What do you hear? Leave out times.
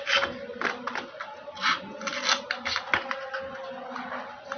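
Scissors snipping through the rim of a thin thermocol (polystyrene foam) bowl, a string of short, sharp, irregular snips and crunches as slits are cut one after another. A steady low hum runs underneath.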